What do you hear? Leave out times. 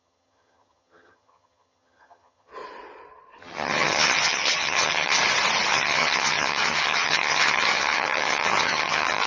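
Loose shale scree scraping and clattering under a person sliding down the slope on his backside.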